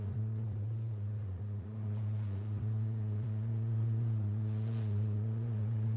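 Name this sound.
boat engine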